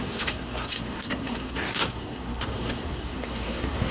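Plastic screen bezel of a Dell Inspiron 15 5000 laptop being pried off by hand: a run of small sharp clicks and snaps as it pops loose from the screen assembly, the loudest about two seconds in, then quieter over the last second and a half.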